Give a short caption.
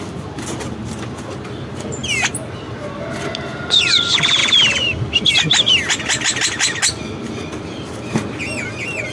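Caged songbirds fluttering in a wire cage: several bouts of wing flapping.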